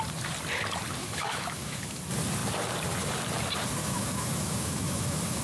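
Cast net being handled and lowered into shallow ditch water: a few short splashes and rustles over a steady outdoor hiss, which grows wider and brighter abruptly a little over two seconds in.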